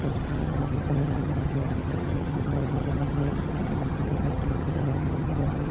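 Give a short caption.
Steady low engine and road noise of a Toyota HiAce van being driven, heard from inside the cabin.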